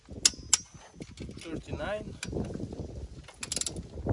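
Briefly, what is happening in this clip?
Wrench ratcheting with sharp metallic clicks as the timing-sprocket bolts on a YD25 diesel engine are run down and tightened.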